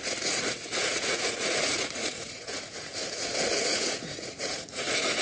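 Tissue paper crinkling and rustling as it is unfolded and handled by hand.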